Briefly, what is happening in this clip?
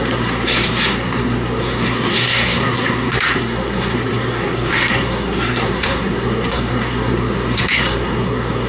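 A hobby knife cutting on a wooden table gives irregular sharp clicks and ticks over a steady hum.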